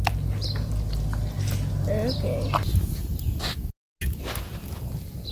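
Wet squelching of hands kneading chicken pieces in a bowl of green marinade, over a low steady hum, with occasional small bird chirps. The sound cuts out sharply about three and a half seconds in and comes back as scattered short clicks.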